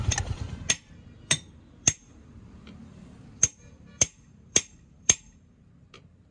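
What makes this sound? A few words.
hammer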